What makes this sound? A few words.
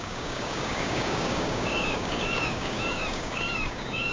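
ocean waves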